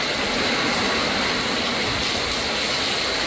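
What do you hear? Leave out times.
Thunderstorm with heavy rain pouring onto broad leaves and gusting wind.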